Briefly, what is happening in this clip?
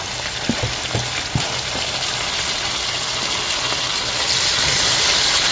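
Sliced onions and bell peppers sizzling in a hot skillet, a steady frying hiss.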